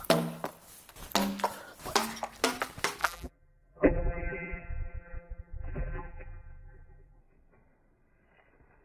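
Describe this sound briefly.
A thrown ball strikes a cabinet door hanging from hinge-hole hooks on a wave hanger.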